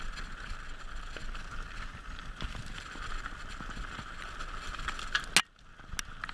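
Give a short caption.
Mountain bike riding fast downhill over a rough trail of stones and dry leaves: a steady rushing noise of tyres rolling over the ground, with a few sharp knocks.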